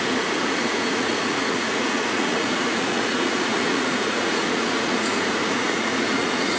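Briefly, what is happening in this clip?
Steady, even rushing noise, unchanging throughout, with no distinct knocks, calls or voices.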